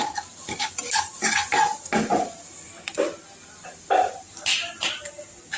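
Cumin seeds spluttering in hot oil in a non-stick kadai while a wooden spatula stirs them: irregular sharp pops and crackles.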